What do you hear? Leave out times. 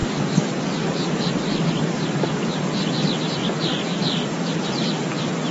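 Birds chirping in quick runs of short, falling, high notes.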